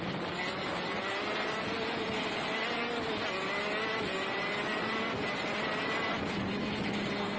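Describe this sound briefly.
KZ shifter kart's 125 cc two-stroke engine at racing speed, its revs climbing and dropping again and again as it accelerates through the gears and slows for corners.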